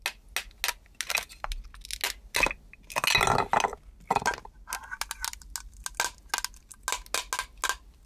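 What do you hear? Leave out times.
Velcro hook-and-loop fastening crackling and tearing as a knife blade pries plastic toy fruit pieces off a Velcro catch disc: scattered crisp crackles, with three longer rips spread through as pieces come away.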